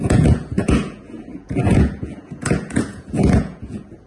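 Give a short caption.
GAN Megaminx being turned one-handed while it rests on a wooden table: a fast, irregular run of plastic clicks and clacks as the faces turn, with louder knocks now and then.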